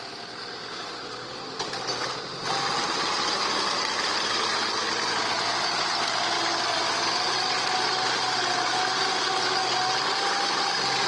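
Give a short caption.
Tractor engine running steadily under load as it drives a cassava harvester's digger and chain conveyor through the soil.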